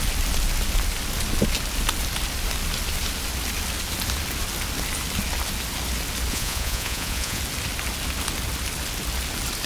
Morasko Nature Reserve, path crossing - anthill
intense rustle of a very active anthill. a morphing bed of ants covering a patch of about two meters. I picked up the sound of it already about 20-15 meters away. at first i thought it's a small rustling stream or a tree with shriveled leaves o that it is begging to rain to find this huge, bustling anthill only then. the recorder placed on two logs, very close to the ground. ants climbing the windscreen.
Suchy Las, Poland